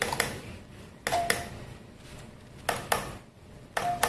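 Finger taps on the glass touch buttons of smart wall light switches: four pairs of quick clicks about a second apart, two of them with a short beep.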